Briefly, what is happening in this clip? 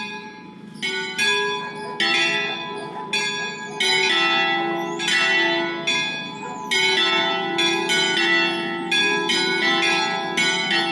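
Three swinging church bells tuned E, F-sharp and G-sharp, cast in 1946 by Angelo Bianchi of Varese, rung by hand with ropes in a full peal (distesa), their clappers striking in overlapping succession.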